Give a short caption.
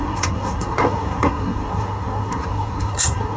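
Small scattered clicks, taps and scrapes of a plastic circuit-breaker case being handled and pried apart, with a screwdriver working at its screws.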